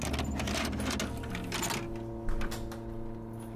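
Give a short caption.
An irregular run of sharp clicks and clatter.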